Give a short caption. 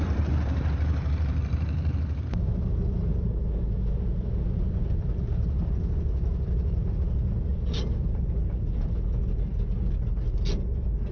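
A 1956 Chevrolet flatbed truck's 235 straight-six running while the truck is driven, heard from inside the cab.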